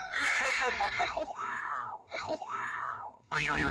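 A young girl laughing and squealing in high-pitched peals that slide up and down, then a sudden loud burst of noise near the end.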